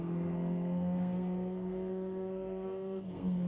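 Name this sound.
car engine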